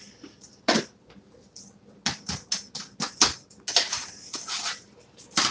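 Spatula clicking and scraping against a frying pan as a pancake is worked loose and turned: a run of sharp taps, with a longer scrape about four seconds in.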